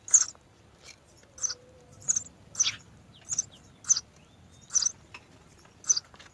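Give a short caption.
Eurasian tree sparrows chirping at a nest.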